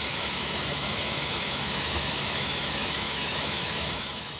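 Pressure washer running, its jet of water spraying against a truck's tire and wheel: a steady rush of spray over a low motor hum. It stops suddenly near the end.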